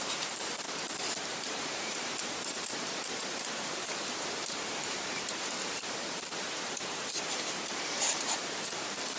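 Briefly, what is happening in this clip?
Small scissors cutting around a shape in thin card: quiet, irregular snips.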